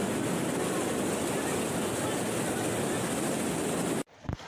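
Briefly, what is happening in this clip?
Fast-flowing floodwater rushing through a street.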